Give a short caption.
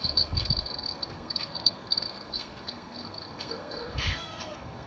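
Insects chirping in a high, rapidly pulsing trill that comes in runs.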